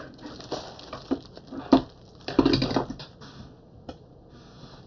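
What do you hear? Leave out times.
Comic books being handled at a desk: irregular rustling and sliding as they are picked up, turned over and laid on a stack.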